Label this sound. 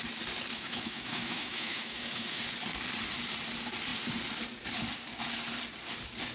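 plastic bag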